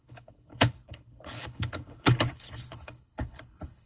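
Paper trimmer cutting a thin strip off a sheet of paper: the blade carriage clicks and scrapes as it is pushed along its track, with several sharp clicks.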